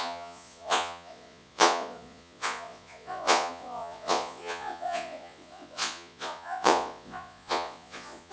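Hands clapping: sharp single claps about once a second, slightly unevenly spaced.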